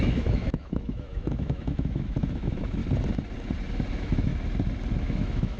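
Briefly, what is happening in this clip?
Golf cart driving along, its running rumble mixed with wind buffeting the microphone of the camera mounted on the cart.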